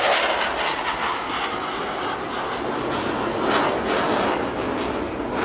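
CF-18 Hornet's twin General Electric F404 turbofans in a loud, steady jet roar with a ragged crackle, easing off slightly near the end.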